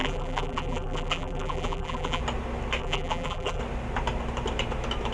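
Typing on a Tandy TRS-80 Color Computer 2 keyboard: a quick, uneven run of key clicks as commands are typed.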